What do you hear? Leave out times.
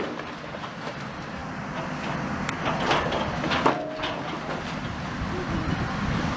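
High-reach demolition excavator at work: its diesel engine running under repeated knocks and clattering as the grab pulls at burnt roof timbers and brickwork.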